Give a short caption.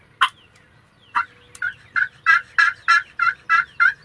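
Turkey clucks and yelps.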